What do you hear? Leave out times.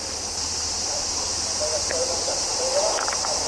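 Steady high-pitched insect chorus, crickets.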